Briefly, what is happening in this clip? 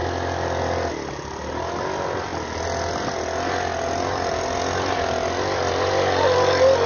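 GY6 50cc single-cylinder four-stroke scooter engine running while riding.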